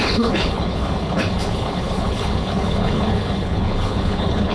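Kanto Railway KiHa 005 diesel railcar heard from on board, its DMH17C straight-eight diesel engine running with a steady low drone. There are a few sharp clicks just under half a second in, and a low steady tone joins the drone about four and a half seconds in.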